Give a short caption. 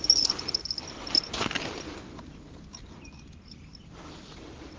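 Handling sounds as an ice-fishing tip-up is rigged: the rustle of down-jacket sleeves and fingers working the plastic tip-up, its spool and line.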